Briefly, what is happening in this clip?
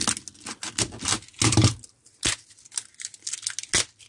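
Plastic battery packaging being torn and cut open: irregular crinkling and tearing with sharp clicks and knocks.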